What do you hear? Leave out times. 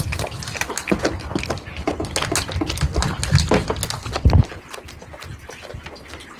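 A cat crunching dry, crunchy cat treats, heard as scattered small crunches and clicks with intermittent rustling.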